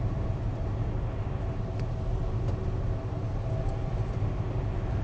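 Steady low rumble of a vehicle driving along a wet, slushy highway, heard from inside the cabin: tyre and engine noise, with a few faint clicks.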